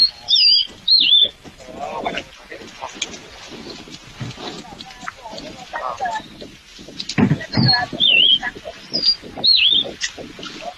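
A small songbird singing outdoors: a quick phrase of short, swooping whistled notes near the start, then another phrase from about seven and a half seconds in. A faint click comes just before the second phrase.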